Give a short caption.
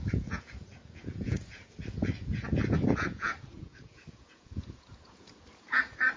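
Domestic ducks and geese calling in short repeated quacks and honks.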